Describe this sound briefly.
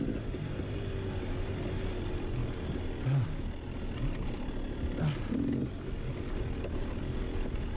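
Dirt bike engine running as the bike is ridden along a rough trail.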